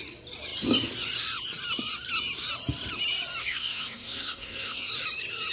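A boxful of young hand-fed long-tailed shrike chicks chirping rapidly and continuously, many high calls overlapping. A few light knocks of the cardboard box come in between.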